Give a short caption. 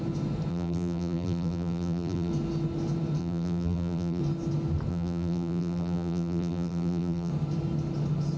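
Cabin noise of an Airbus A320-214 taxiing, with its CFM56 engines at idle.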